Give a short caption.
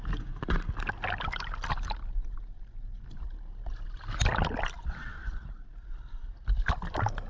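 Sea water splashing and sloshing against the hull of a small wooden boat in several bursts, with gurgling while the microphone is under the surface.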